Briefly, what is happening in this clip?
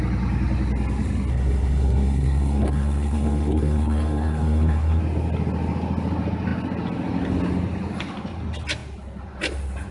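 Truck engine and road noise inside the cab while driving.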